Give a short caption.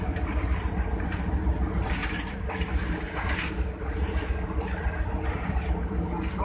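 Steady engine drone and low rumble inside the cab of a PHA-20 diesel-electric locomotive running at speed, with occasional faint knocks.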